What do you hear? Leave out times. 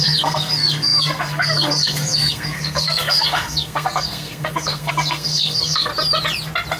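Chickens calling: a dense, continuous run of short, falling chirps.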